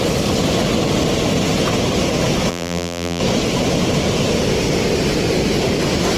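Steady rush of water pouring through a weir's sluice gate, an even, unbroken noise.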